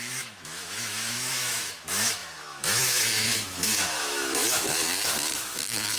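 Yamaha YZ250X two-stroke dirt bike revving up and down as it is ridden along a wooded track. It gets loud about two and a half seconds in, with hard throttle blips as the bike passes close, and stays loud to near the end.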